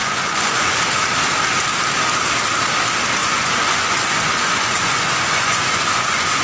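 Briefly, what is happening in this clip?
Many power looms running together: a loud, dense, steady clatter, with a thin high whine running under it.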